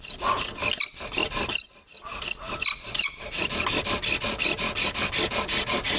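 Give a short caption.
Bow drill at work: the wooden spindle rasps and squeaks as it turns in the fireboard's notch while the bow is sawn back and forth.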